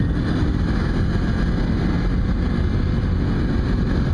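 Kawasaki Ninja 250's parallel-twin engine running steadily while riding at cruising speed, mixed with wind noise on the microphone.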